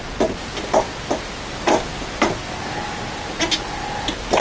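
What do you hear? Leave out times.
Scattered light clicks and knocks, about eight at uneven spacing.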